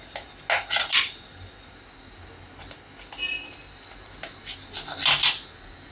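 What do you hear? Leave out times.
Kitchen knife scoring crumbly gram-flour dough on a stainless steel plate, the blade clicking and scraping against the steel in short sharp strokes.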